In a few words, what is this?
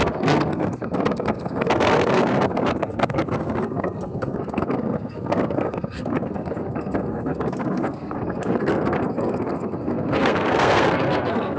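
wind noise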